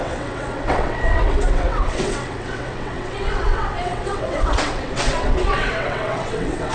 Av. Paulista - Bela Vista, São Paulo - SP, 01310-200, Brazil - Starbucks Coffee - São Paulo
Gravação ambiente do Starbucks da Avenida Paulista numa manhã de dia de semana.
Gravação feita por: Luca, Luccas, Bianca e Rafael
Aparelho usado: Tascam DR-40